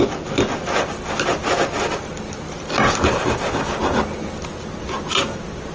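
Serrated steak knife sawing through a cooked striploin steak on a ceramic plate in a run of short, quick strokes. A sharp click comes about two and a half seconds in, the loudest sound, and another near the end.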